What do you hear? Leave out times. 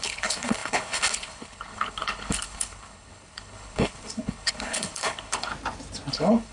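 Scattered metallic clicks and clinks of hand tools.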